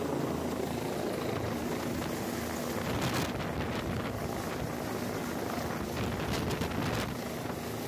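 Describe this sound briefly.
Police helicopter hovering low overhead, its rotor and turbine running at a steady level.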